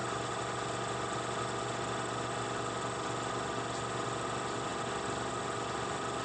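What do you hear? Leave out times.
Film projector running: two clicks as it starts.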